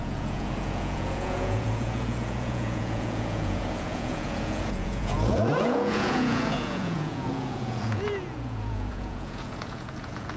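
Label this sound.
car engine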